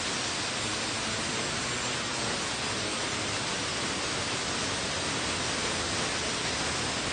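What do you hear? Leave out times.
Milwaukee M18 FUEL 2980-20 cordless angle grinder cutting into a rusty steel frame with a worn metal-cutting blade.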